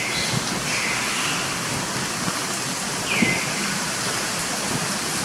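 Three short, high whistled animal calls: the first near the start and the last about three seconds in slide downward, the middle one is held level. A steady outdoor background hiss runs under them.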